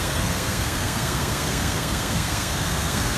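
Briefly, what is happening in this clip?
Athabasca Falls, a large waterfall of whitewater pouring over rock ledges into a gorge, giving a steady, even rushing roar.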